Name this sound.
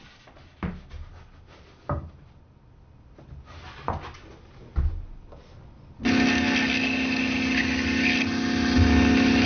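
power saw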